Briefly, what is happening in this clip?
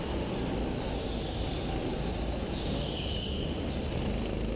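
A go-kart's small engine running hard at racing speed, with the tyres squealing briefly several times through the corners.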